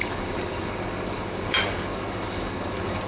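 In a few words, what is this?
kitchenware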